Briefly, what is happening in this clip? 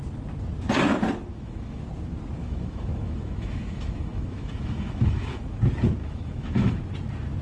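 Wooden cabinet panels knocking and banging as the cabinet is taken apart by hand.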